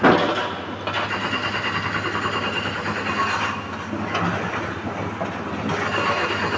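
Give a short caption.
Tata Hitachi crawler excavator working in broken stone: its diesel engine runs steadily under load while the bucket digs and scrapes through the rock pile and dumps it into a dump truck's steel bed, with stone clattering throughout.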